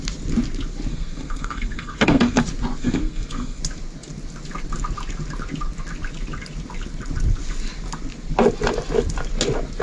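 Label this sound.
goat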